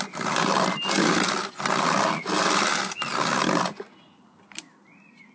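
Cardboard box scraping along a concrete pavement in repeated pushes, about one and a half strokes a second. It stops about three and a half seconds in, and a faint tap follows.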